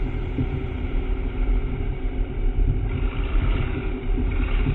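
Tractor engine running as the tractors drive along a rough forest track: a low, pulsing engine drone, joined about three seconds in by a rougher hiss.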